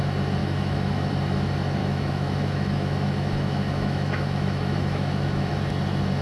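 Steady low hum with a faint hiss over it: unchanging room background noise, with no speech.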